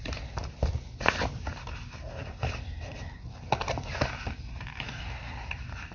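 Soft, scattered rustles and light taps of a paper sticker book being handled and its pages moved.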